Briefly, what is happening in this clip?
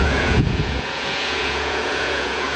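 The four Allison T56 turboprop engines of a Lockheed C-130 Hercules run at low power as it taxis, giving a steady low propeller drone.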